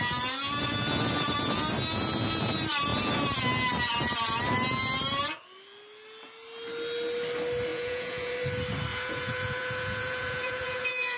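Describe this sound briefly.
Corded rotary tool cutting through a plastic motorbike body panel, a loud whine wavering in pitch as the bit bites.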